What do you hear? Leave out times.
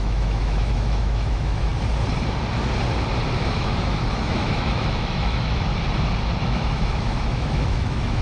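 Car driving along at steady speed, heard from a camera mounted outside on the bodywork: a continuous low rumble of engine and tyres on a rough tarmac lane, with wind buffeting the microphone.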